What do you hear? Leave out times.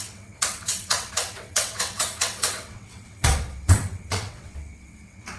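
Wall light switch flicked on and off rapidly.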